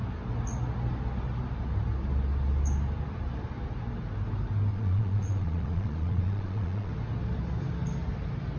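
Short, very high, thin bird call notes repeated every one to two seconds, from a small songbird, over a low steady rumble.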